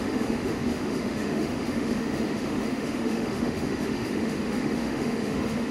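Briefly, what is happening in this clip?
Horizontal band sawmill running and sawing lengthwise through a teak log: a steady mechanical noise with a faint high whine.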